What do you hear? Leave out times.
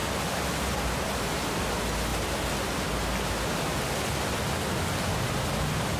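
Steady rushing of churning whitewater from the Eisbach's standing river wave, a dense, unbroken water noise.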